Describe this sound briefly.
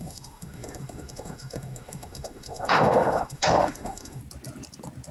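Typing on a computer keyboard in a few short bursts of rapid key clicks, picked up faintly by the call microphone, with room tone between them.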